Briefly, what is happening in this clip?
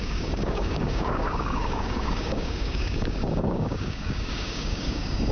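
Steady wind rush buffeting the microphone of a mountain bike ride, with low rumbling from the bike rolling down a dirt trail.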